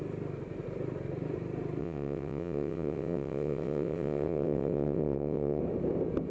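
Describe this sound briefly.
Motorcycle engine running as the bike rides along, heard from the rider's seat with a rush of wind noise.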